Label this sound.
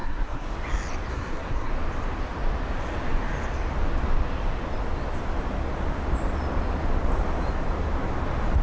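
ship engine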